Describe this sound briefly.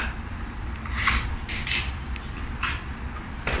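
Hard plastic vacuum attachments handled against an aluminium extension tube: a crevice tool pulled off and a dusting brush pushed on. This gives a series of light, irregular clicks and knocks.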